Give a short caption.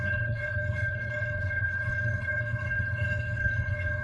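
A grade-crossing warning bell rings steadily.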